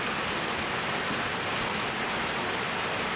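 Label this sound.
rain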